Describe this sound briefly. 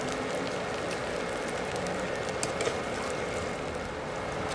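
Tofu-and-tapioca dough sticks deep-frying in hot oil.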